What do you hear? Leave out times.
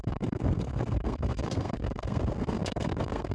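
Wind buffeting the microphone and tyres rolling over a gravel road while towing a kayak on a wheeled cart, a steady rough rumble with scattered small clicks and rattles.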